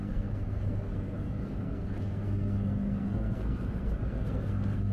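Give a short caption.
A steady low hum over outdoor city background noise.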